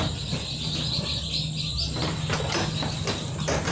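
Wooden drawers of a homemade egg incubator being shut and handled, giving a few light knocks, over a steady low hum. Faint chick chirping in the background.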